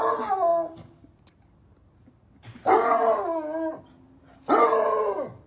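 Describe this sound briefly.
Basset hound baying.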